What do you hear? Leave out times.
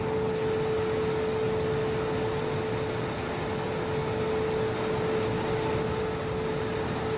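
Rollover car wash's TURBO DRY blower dryer running over a car: a loud, steady rush of air with a steady whine.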